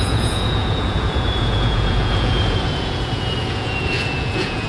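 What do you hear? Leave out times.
A diesel locomotive hauls a train of coaches slowly past, its engine giving a steady low drone.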